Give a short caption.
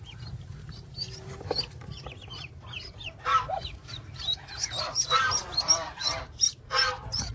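Newly hatched ducklings peeping: a run of quick, high, falling peeps.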